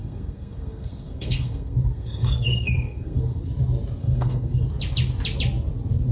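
A bird calling: a short whistled note sliding down in pitch about two and a half seconds in, and a few short high chirps, over a low steady hum.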